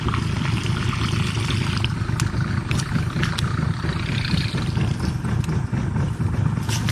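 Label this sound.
fishing reel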